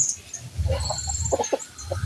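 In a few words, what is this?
birds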